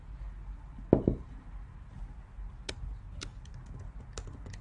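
A single dull thump about half a second in, then scattered sharp clicks of a computer mouse and keyboard, uneven and a few a second, as text is selected and copied.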